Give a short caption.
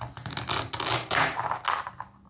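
Hook-and-loop fastener between the halves of a plastic toy star fruit being pulled apart: two long ripping rasps.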